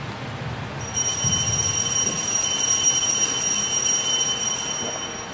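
Shaken altar bells: a bright, high, trembling ring starts about a second in, holds for about four seconds, then fades away.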